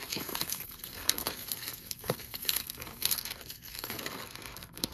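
Plastic bag crinkling and rustling as a tangle of costume jewelry is pulled out of it, with scattered light clicks of the pieces knocking together.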